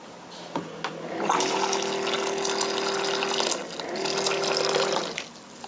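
Electric hot-water dispenser pouring water into a bowl, its pump humming with a steady tone under the splash of the stream. It pours in two spells with a short break between them, after two clicks.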